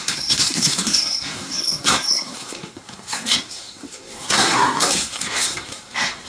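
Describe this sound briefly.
Small dogs play-fighting, growling and whining in bursts amid scuffling.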